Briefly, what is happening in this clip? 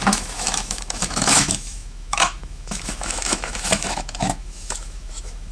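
Cardboard packaging being opened and handled by hand.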